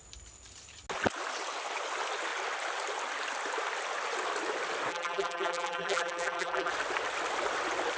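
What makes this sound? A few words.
stream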